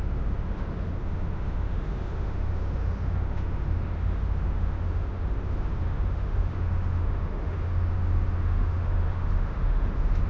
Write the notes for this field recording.
walk along almost empty streets with new building - future castle - growing on the left side, crossing the bridge, earrings and microphone wires have their own ways, Sonopoetic paths Berlin